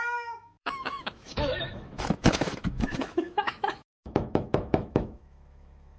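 A cat meows once, its pitch dipping and rising, then a rapid jumble of sharp knocks and clicks follows. It ends in about six evenly spaced knocks, roughly five a second.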